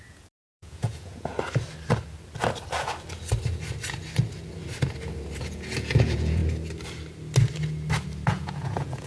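Handling noise as a folding knife is laid into its fitted presentation box and a paper leaflet set on top: scattered light taps and clicks with soft rubbing and rustling, with two sharper taps near the end.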